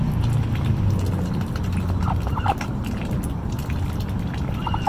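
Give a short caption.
Ducks dabbling in wet mud.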